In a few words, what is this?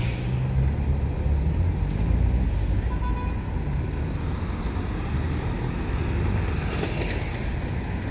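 traffic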